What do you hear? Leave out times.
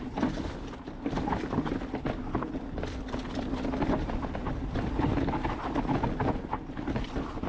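Mountain bike riding fast down a dry, dusty dirt trail: tyres rolling over the ground and the bike rattling and clattering continuously over the bumps.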